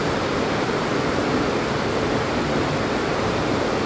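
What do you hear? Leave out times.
Steady rain falling, an even hiss with no thunder.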